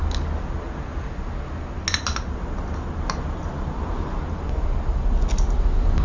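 Scattered light metallic clicks and taps of a small oil pump cover being handled and fitted by hand onto a motorcycle engine's oil pump, over a steady low hum.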